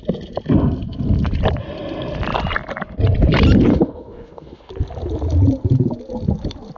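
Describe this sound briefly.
Underwater sound picked up by the diver's camera while a gloved hand works through kelp and rock: irregular muffled gurgling rumbles of moving water with scattered knocks.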